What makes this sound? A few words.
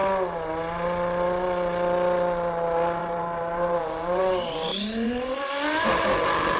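car engine imitation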